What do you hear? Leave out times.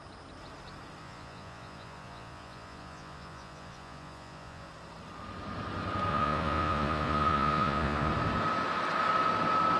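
Euro Cargo Rail Class 77 (Class 66-type) diesel-electric locomotive approaching, its two-stroke V12 diesel engine running with a steady high whine.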